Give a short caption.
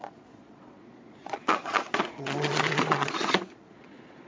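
Hands rummaging through a plastic storage bin of power cords and plastic-bagged replacement cords: bags crinkling and rustling, cords and plugs shifting against each other, in several bursts with short pauses.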